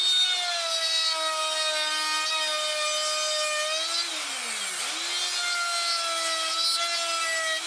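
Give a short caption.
Skil plunge router running while cutting a groove along a plywood scrap board: a steady high motor whine that wavers slightly in pitch as the bit works through the wood.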